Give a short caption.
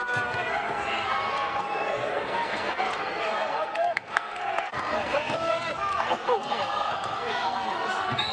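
A basketball being dribbled on a hardwood court, with sneakers squeaking under running players and crowd voices calling throughout.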